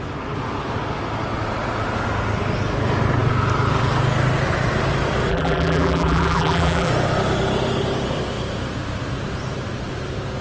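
A motor vehicle passing, its engine and road noise swelling over a few seconds and then fading away.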